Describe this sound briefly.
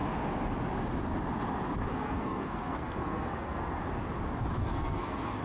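Steady road traffic noise, a continuous rumble and hiss of passing cars.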